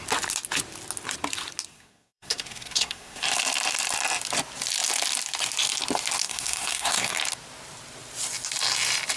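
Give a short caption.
Hands squeezing and pressing slime.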